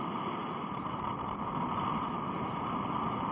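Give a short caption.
Steady rush of wind on the microphone at the bow of a moving ferry, mixed with the boat's engine and water noise.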